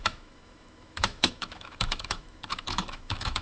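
Typing on a computer keyboard: a few keystrokes, a pause of about a second, then a quick run of keystrokes.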